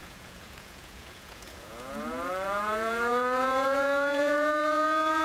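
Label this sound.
siren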